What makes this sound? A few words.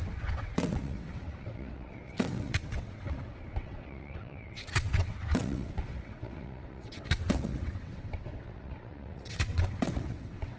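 fireworks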